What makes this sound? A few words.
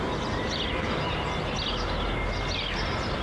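bird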